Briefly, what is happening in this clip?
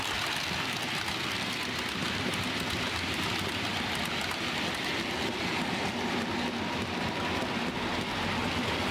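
Model trains running on a layout: a steady whirr and rumble of locomotive motors and wheels rolling on the track.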